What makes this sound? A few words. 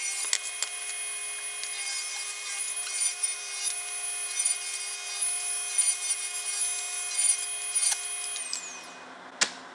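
table saw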